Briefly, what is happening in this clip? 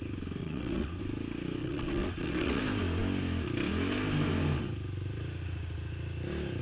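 ATV engine revving up and down in repeated surges as the quad is worked over rocks.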